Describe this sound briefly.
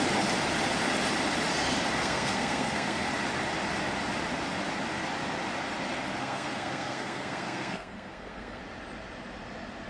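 Trains passing through a station: coaches rolling past.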